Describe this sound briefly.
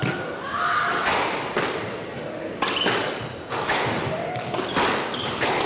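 Squash rally: the ball struck by rackets and hitting the court walls in an irregular run of sharp knocks and thuds, ringing in the hall.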